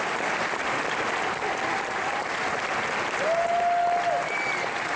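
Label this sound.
audience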